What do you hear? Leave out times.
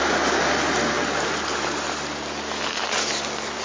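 Steady wash of sea water against the breakwater rocks, with wind on the microphone.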